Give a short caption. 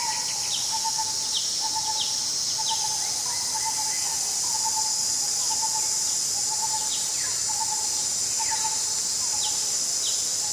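Outdoor insect chorus: a steady, high-pitched drone throughout, with a short call repeating over and over at one pitch and scattered runs of quick ticks.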